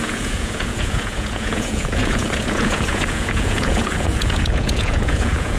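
Fast mountain-bike descent: wind rushing over the microphone as a low rumble, with many sharp clicks and knocks from the tyres and bike running over rocky trail.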